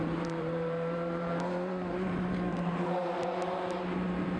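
Straight-piped Ferrari F430 V8 running under way, heard from inside the open-topped car. The engine note holds steady, then rises slightly in pitch about two seconds in.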